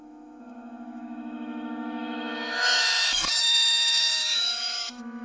Sound effects > Objects / House appliances
A collection of sounds made banging and scratching a broken violin